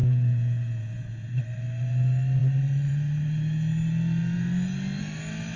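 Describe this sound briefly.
Onboard sound of a Suzuki GSX-R's inline-four engine on a warm-up lap: the engine note drops.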